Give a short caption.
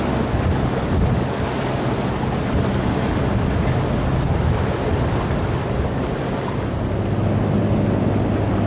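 Low, steady engine drone of a passing ship over a constant wash of wind and river water.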